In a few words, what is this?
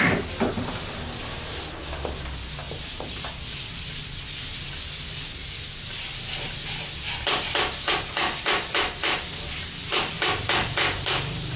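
scraping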